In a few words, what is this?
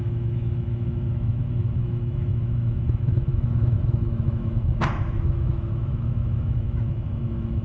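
rumble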